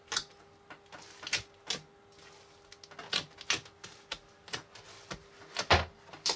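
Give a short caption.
Foam-ball slime being squished and worked by hand, making irregular crackling clicks and pops.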